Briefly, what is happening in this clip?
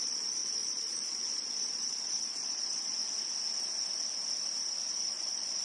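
A dense chorus of hundreds of farmed crickets chirping together, merging into one steady, unbroken high-pitched trill.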